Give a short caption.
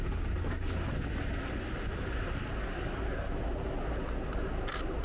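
Steady low rumble of a vehicle engine running, mixed with wind on the microphone.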